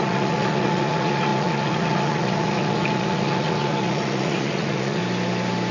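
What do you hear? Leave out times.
Steady low hum of a reef aquarium's pumps, with a faint hiss of circulating water.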